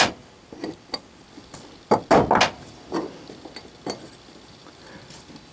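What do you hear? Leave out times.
Irregular sharp metallic taps and clicks, some in quick pairs, as a small steel transfer punch is set into the holes of a steel index plate and tapped to mark hole positions onto a blank plate beneath it.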